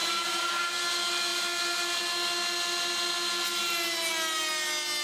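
Table-mounted router running at full speed with a steady high whine. About four seconds in, its pitch drops and holds lower as the Freud drawer-pull bit takes load, cutting a pull groove in a 24 mm rubberwood board.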